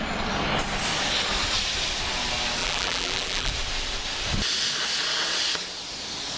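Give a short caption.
Plasma cutter cutting steel plate.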